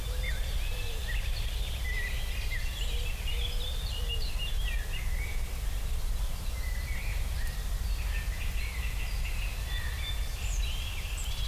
Berlin, Buch, Mittelbruch / Torfstich - wetland, nature reserve
05:00 Berlin, Buch, Mittelbruch / Torfstich 1